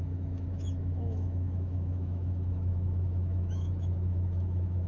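Fishing boat's engine running with a steady low drone, with a few faint high clicks about a second in and again near four seconds in.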